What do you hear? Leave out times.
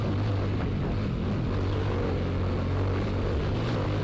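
Motorcycle engine running under load over a rough, rocky dirt track, its revs rising and falling repeatedly with throttle and gear changes.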